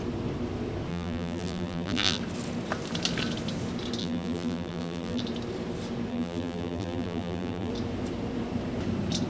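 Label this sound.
kitchen tap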